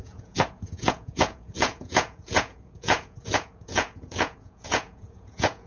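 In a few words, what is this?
knife chopping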